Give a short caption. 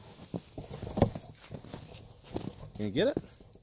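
Scattered knocks and crunches as a child handles a plastic toy dump truck in the snow.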